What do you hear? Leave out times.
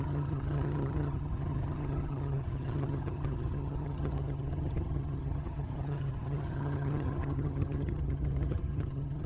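KTM 350 XC-W F dirt bike's single-cylinder four-stroke engine running steadily under throttle while riding singletrack, with an occasional knock from the bike over rough ground.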